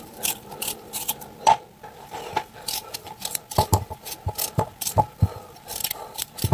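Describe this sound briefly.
A knife cutting raw potatoes: a run of short scraping strokes and small knocks.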